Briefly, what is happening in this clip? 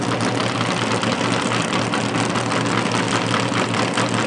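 NASCAR stock car V8 engines running loudly on pit road, their pitch rising and falling as cars move.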